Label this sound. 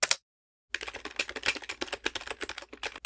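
keyboard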